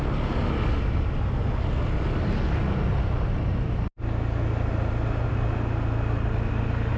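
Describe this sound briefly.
Vehicle engine running steadily while riding, with wind rushing over the microphone.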